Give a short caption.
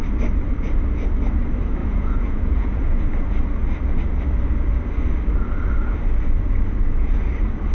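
Drawing strokes scratching on paper as a sketch is worked on, faint and intermittent, over a steady low hum.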